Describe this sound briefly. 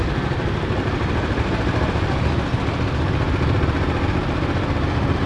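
Mirage 250 custom motorcycle's V-twin engine running at low speed with a steady pulsing beat, growing louder.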